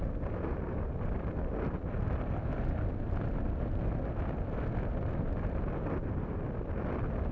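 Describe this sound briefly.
Airflow rushing and buffeting over the microphone of a #11 keychain camera riding on a Radian powered glider in flight: a loud, steady wind roar with no clear motor tone.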